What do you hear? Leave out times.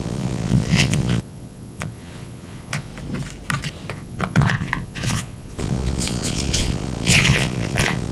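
A knife cutting through soft, microwave-softened kabocha squash, each cut ending in a light tap on the board.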